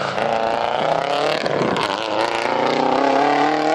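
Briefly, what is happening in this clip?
Rally car engine at full throttle as it passes close by and pulls away down the road, the revs climbing and dropping through gear changes.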